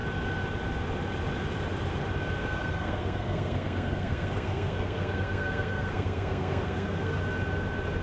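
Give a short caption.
Claas Lexion 8900 combine harvester running under load while harvesting barley: a steady deep drone of engine and threshing machinery with a thin, steady high whine over it, growing slightly louder as the machine comes closer.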